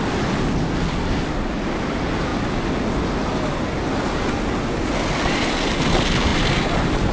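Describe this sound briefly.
Wind buffeting the microphone at speed over a steady rolling rumble from roller-skate wheels on tarmac.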